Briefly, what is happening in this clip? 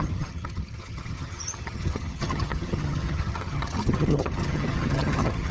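Mountain bike riding down a rough dirt trail, its tyres rolling and the bike rattling and clattering over bumps, with wind buffeting the microphone.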